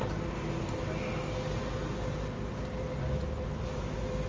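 A steady low mechanical hum with a thin constant tone running through it, unchanging throughout.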